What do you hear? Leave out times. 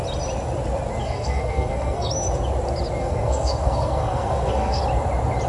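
Outdoor ambience: songbirds chirping and calling over a steady low rumble.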